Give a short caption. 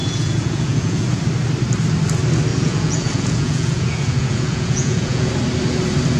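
A steady low motor drone.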